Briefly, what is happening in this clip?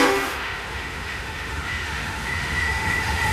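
Freight locomotive's horn sounds two long blasts.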